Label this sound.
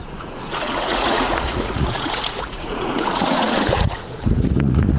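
waves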